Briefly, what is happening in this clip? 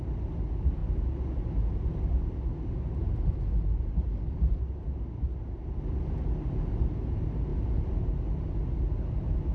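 A car driving at road speed: a steady low rumble of tyres and engine that runs on evenly, with no sudden events.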